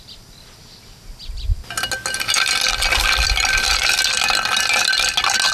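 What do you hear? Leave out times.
Ice clinking and ringing against a glass coffee server as iced coffee with milk is stirred.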